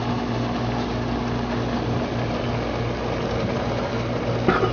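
A steady low mechanical hum that throbs gently, over a soft even hiss.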